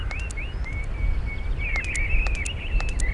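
Birds chirping outdoors: quick runs of short rising chirps, about five a second, at the start and again near the end, over a steady low rumble of outdoor ambience with a few sharp clicks.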